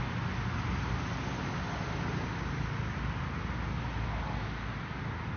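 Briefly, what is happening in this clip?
Steady distant rumble of a twin-engine Embraer E-Jet regional airliner's engines as it rolls out along the runway after landing.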